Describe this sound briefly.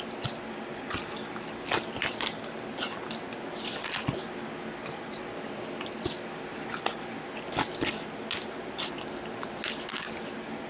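Trading card packs and cards being handled by gloved hands: scattered short crinkles and taps of wrappers and cardboard.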